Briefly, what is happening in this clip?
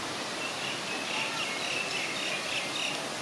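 Outdoor garden ambience: a steady hiss of background noise.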